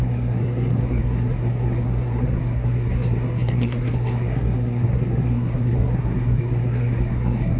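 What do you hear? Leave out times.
A steady low electrical or mechanical hum over a soft background hiss.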